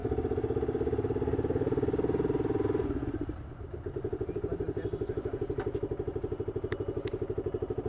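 Motorcycle engine running with an even, rapid pulse. It drops in level about two and a half seconds in and comes back up about a second later.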